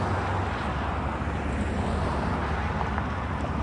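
Road traffic: cars and pickup trucks driving past close by, with tyre noise over a steady low engine hum.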